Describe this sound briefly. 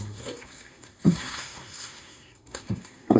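A hand plane taking many short, quick strokes along a spruce stool leg clamped in a vise. There is a rasping shave on each pass and a clack as the plane's sole meets the wood.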